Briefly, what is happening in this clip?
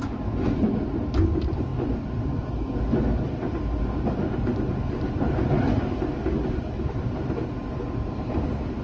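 Eidan 8000 series electric train running: a steady rumble of wheels on rail with scattered clicks.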